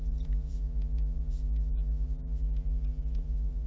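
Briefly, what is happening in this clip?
Steady electrical mains hum in the recording, a low buzz with many even overtones, at a constant level. A few faint light ticks of a stylus writing on a tablet sit beneath it.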